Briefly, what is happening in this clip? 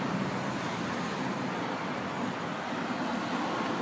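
Steady hum of distant city traffic, an even wash of road noise with no single vehicle standing out.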